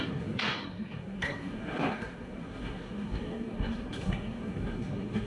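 Kitchen knocks from the refrigerator: a clattering knock with a short ringing clink about half a second in, and a sharper knock about two seconds in, like the fridge door and items on it being handled and shut, over a steady low hum.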